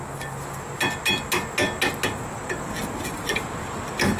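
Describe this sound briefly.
Metal clicking and clinking as a screwdriver pries the rear brake pads out of the caliper bracket. There are scattered taps.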